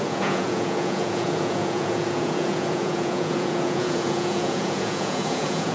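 Steady workshop hum of running machinery and ventilation, carrying one held mid-pitched tone, with a brief hiss near the end.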